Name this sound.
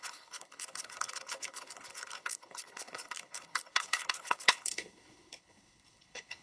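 hand tools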